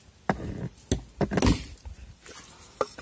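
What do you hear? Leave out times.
A wooden spoon stirring and scraping in a metal cooking pot of chickpeas and meat, with many small clicks and knocks.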